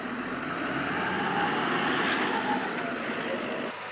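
Off-road truck engine running, a steady dense noise that swells a little midway and changes abruptly just before the end.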